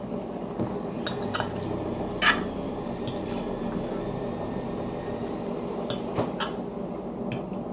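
A fork tapping and scraping on a plate while cutting French toast: scattered sharp clinks, the loudest about two and a half seconds in, over a steady background hum.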